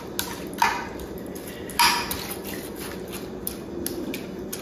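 A metal spoon spreading wet soup mixture over rice in a glass baking dish: two sharp clinks of spoon on glass, about one and two seconds in, then fainter ticks and soft wet squishing.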